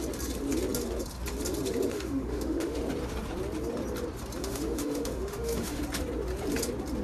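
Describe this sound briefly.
A flock of domestic pigeons cooing continuously, many overlapping coos repeating on top of one another.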